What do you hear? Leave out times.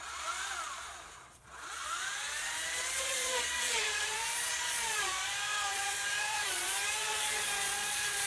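Ryobi cordless battery chainsaw.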